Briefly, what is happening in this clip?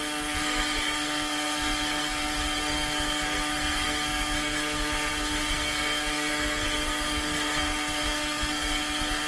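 Steady electrical hum made of several fixed tones, with a low uneven rumble underneath; it does not change.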